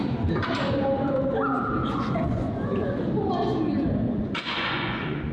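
Young women talking in Korean, with a brief noisy burst about four seconds in.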